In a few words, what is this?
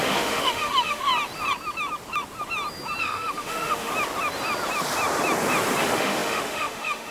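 ocean waves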